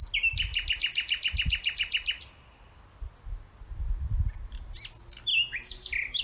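Nightingale singing: a fast run of about fifteen repeated notes, a short pause, several varied whistled phrases, then a rapid trill starting near the end.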